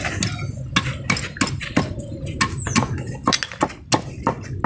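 Small freshwater snails' shells being cracked one by one with a small metal tool on a wooden block: a run of sharp, irregular clicks and knocks, two to four a second.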